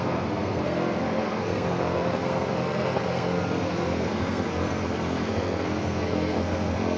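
Steady, loud rushing noise like fans running, with a low steady hum beneath it.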